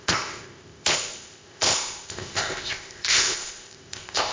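Fingers pressing and folding layered glossy slime, squeezing out trapped air: about six sharp pops, each fading quickly, spaced a little under a second apart.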